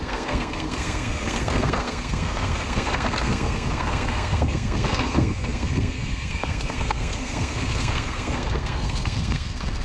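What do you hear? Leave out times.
Wind rushing over the microphone of a camera riding along on a mountain bike on a cross-country dirt trail, with frequent small knocks and rattles from the bike over the ground.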